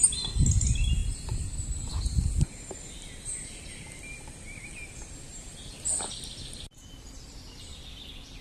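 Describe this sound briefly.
Birds chirping over forest ambience, with scattered sharp clicks and taps.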